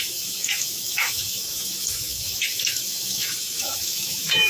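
Methi gota fritters deep-frying in hot oil: a steady sizzle with scattered crackles and pops, as they are turned with a wire-mesh skimmer.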